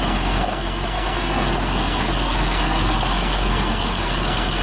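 Heavy diesel tronton truck engine running steadily under load as the truck creeps forward close by.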